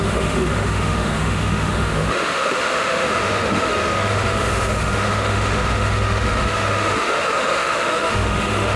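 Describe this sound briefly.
Steady low drone of engines idling, with voices talking in the background.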